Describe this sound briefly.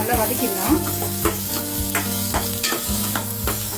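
Chopped onions sautéing in hot oil in a stainless steel kadai with a light sizzle. A plastic spatula stirs them, scraping and clicking irregularly against the steel pan.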